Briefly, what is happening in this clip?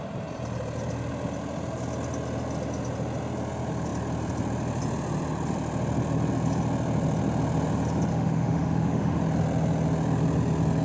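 John Deere 5405 tractor's diesel engine running under load as it drags a laser land leveller blade full of soil.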